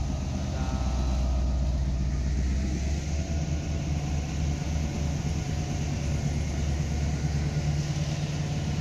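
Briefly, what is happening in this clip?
Container freight train passing close by, headed by two KAI diesel-electric locomotives. The locomotive engines run with a steady deep drone.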